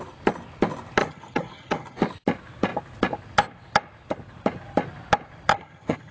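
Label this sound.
mortar and pestle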